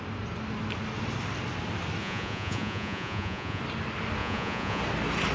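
Steady low rumble of motor vehicles, with a faint hum and a few soft ticks.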